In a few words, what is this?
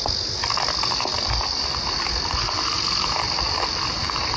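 insects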